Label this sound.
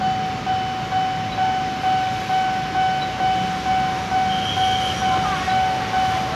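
crossing bell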